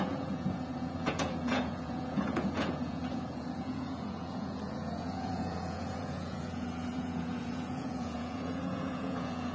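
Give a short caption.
Diesel engines running steadily: a Hyundai crawler excavator working with a Mitsubishi Colt Diesel dump truck idling alongside.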